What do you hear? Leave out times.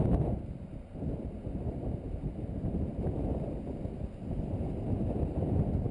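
Wind buffeting the microphone: a loud, gusty low rumble that rises and falls.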